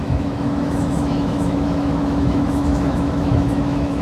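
Cabin noise of an automated airport people-mover train in motion: a steady rumble with one constant low hum.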